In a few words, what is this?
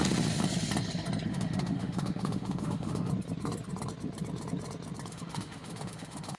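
motorcycle engine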